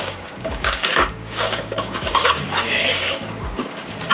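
A knife slicing through the packing tape on a small cardboard box, then the box flaps pulled open, with sharp scrapes and crackling of tape and cardboard; the loudest scrape comes about a second in. A low hum from a faulty microphone sits underneath.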